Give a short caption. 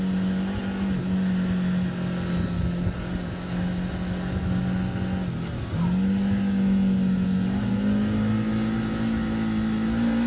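Suzuki GS500's air-cooled parallel-twin engine running under load on the move, its note dipping and climbing again a few times as the throttle changes, under a constant rush of wind and road noise.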